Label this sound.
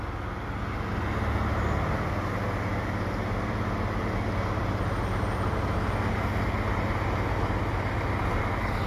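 truck engine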